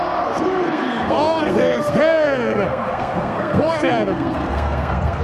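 NBA game arena sound right after a dunk: excited voices shout over crowd noise, and a basketball bounces on the court.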